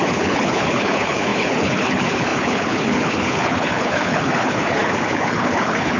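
Steady rushing of a rocky mountain stream spilling over a small waterfall.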